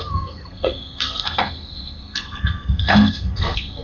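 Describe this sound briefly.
Close-up eating of French fries: chewing with wet mouth sounds and irregular crunches, and fingers picking through the fries in the bowl.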